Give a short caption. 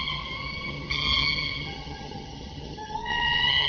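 Peregrine falcon chicks, about three and a half weeks old, giving a run of drawn-out wailing begging calls while the adult feeds them.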